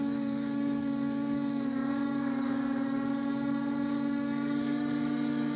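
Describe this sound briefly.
Multirotor drone's motors and propellers whining steadily, heard close from the drone's own camera, the pitch shifting a little a few times as it climbs and manoeuvres.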